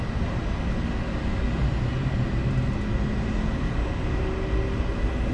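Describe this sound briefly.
Inside a Hokuriku Shinkansen car as it pulls out of a station.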